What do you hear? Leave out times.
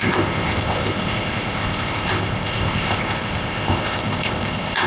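Pork belly cubes frying in a pan while a wooden spatula stirs them, with scattered knocks and scrapes of the spatula against the pan.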